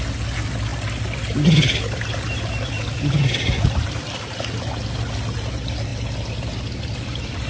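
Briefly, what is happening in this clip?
Water trickling and running steadily over rocks at a pond's edge.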